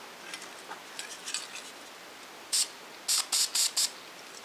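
Krylon aerosol spray paint can sprayed in five short bursts, one and then a quick run of four about half a second later, each a brief hiss. A few faint light ticks come before them.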